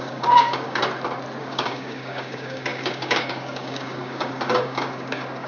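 Scrambled egg and mixed vegetables sizzling in hot oil in a skillet, with scattered scrapes and knocks of a wooden spoon against the pan. There is a short high squeak just under half a second in.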